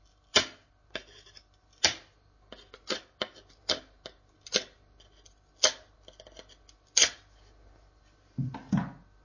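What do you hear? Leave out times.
Tile snips nibbling a thin sliver off the edge of a wall tile.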